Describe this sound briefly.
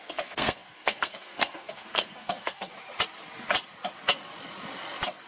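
Electric hand planer cutting along a timber plank in repeated passes.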